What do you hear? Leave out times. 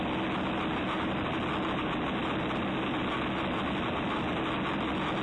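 Motorcycle on the move, heard from on board: its engine running steadily under loud, constant wind noise on the microphone.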